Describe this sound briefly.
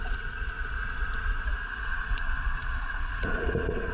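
Muffled underwater water noise and gurgling picked up by a submerged GoPro during snorkelling.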